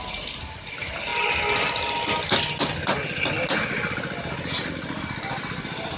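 Sharp clicks and knocks of PVC door parts being handled and fitted by hand, about five in quick succession near the middle, over a steady hiss.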